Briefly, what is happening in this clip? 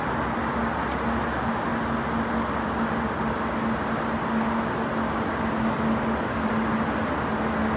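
Steady highway traffic noise from many cars and trucks passing on a multi-lane road below.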